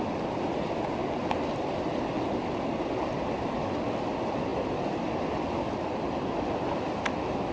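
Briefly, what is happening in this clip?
Whitewater rapids rushing in a steady, even roar.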